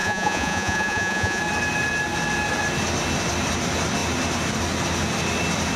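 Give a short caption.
Loud, steady mechanical noise of industrial egg-handling conveyor machinery.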